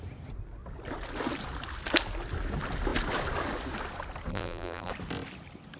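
Water splashing and sloshing around a kayak for about four seconds, with a sharp knock on the boat about two seconds in and a few lighter clicks later.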